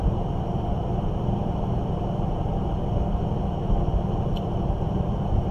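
Steady low rumbling background noise, with a faint high whine above it and a faint click about four and a half seconds in.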